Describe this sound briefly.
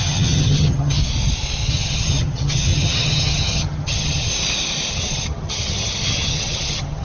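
Aerosol can of Duplicolor vinyl and fabric spray hissing in long bursts.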